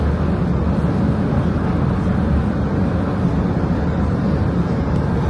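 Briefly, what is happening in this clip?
Steady low rumble of vehicle noise, with no distinct events.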